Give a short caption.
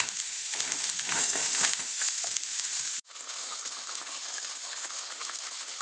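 Polao rice sizzling as it fries in oil, stirred with a wooden spatula.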